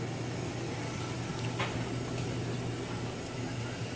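Steady mechanical hum of food-truck kitchen equipment running, with a light clink a little under two seconds in.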